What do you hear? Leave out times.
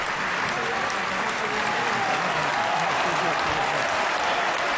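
Large crowd applauding steadily, a long, dense ovation with voices mixed in.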